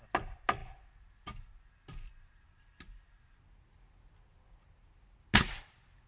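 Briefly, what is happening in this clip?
Hammer blows driving nails into a wooden frame board.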